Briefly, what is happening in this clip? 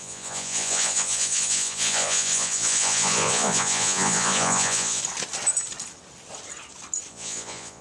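Boxer dog vocalising in play.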